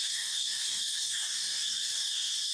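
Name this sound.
insects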